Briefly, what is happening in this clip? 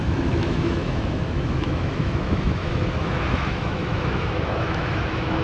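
Jet engines and rumble of a Boeing 787 Dreamliner rolling out on the runway just after touchdown, a steady roar mixed with wind on the microphone.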